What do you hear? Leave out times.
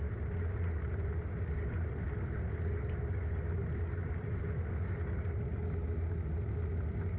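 Steady low rumble of riding a bicycle: wind and road noise on the moving microphone, level and unbroken, with a few faint ticks.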